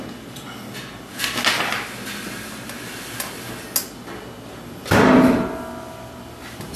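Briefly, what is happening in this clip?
Scattered knocks, taps and clinks of objects handled on a tabletop.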